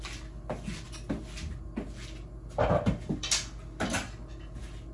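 Laundry being handled on a clothes rack: clothes hangers clacking and knocking in a string of light clatters, the loudest cluster about three seconds in.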